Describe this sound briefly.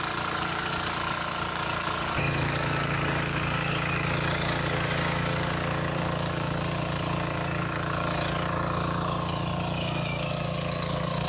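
Walk-behind power weeder's engine running steadily under load while its rotary tines till the soil between crop rows.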